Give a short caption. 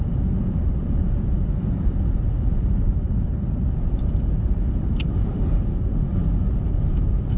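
Car driving at steady speed on a highway: a steady low rumble of engine and tyre road noise heard from inside the car, with a few faint ticks.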